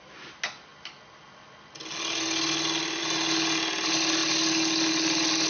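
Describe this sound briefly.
Wood lathe switching on and running with a steady hum.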